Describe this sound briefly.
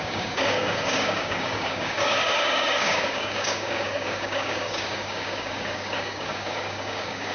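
Vertical milling machine running, its face mill cutting across the top surface of a metal workpiece clamped in a vise: a steady machine drone.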